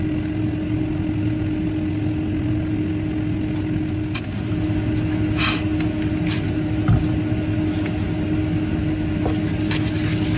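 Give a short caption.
Steady low machine hum with one constant tone, under scattered light clicks and taps of tweezers and plastic petri dishes being handled.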